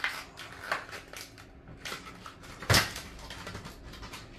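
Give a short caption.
Handling noises at a repair bench: a run of light clicks, rustles and scrapes.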